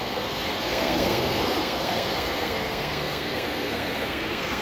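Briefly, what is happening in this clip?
Ocean surf breaking and washing up a sandy beach.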